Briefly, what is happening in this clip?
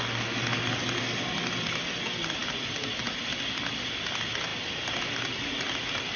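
Model train running on the layout: a steady rolling rattle of metal wheels on the rails with quick clicks over the rail joints, over a low steady hum.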